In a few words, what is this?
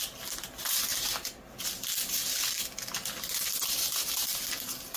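plastic bag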